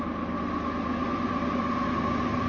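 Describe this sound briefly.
Two Union Pacific GE Evolution-series (GEVO) diesel locomotives approach and pass under power, their engine and wheel noise growing louder.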